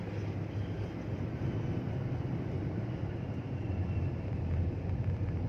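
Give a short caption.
Toyota Wigo being driven: steady engine and road rumble, with a few short knocks.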